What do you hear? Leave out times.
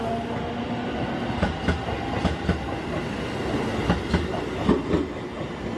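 JR Central 373 series electric multiple unit pulling out.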